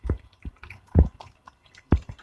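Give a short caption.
Fish taking floating pieces of bread at the water surface, with irregular smacking and slurping pops from their mouths. Several louder smacks stand out among many small ones.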